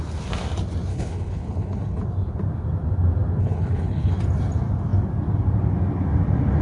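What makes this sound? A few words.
rumble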